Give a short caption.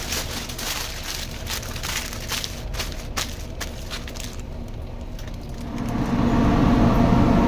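Aluminium foil crinkling and crackling as it is crumpled and pressed by hand around a beef shank.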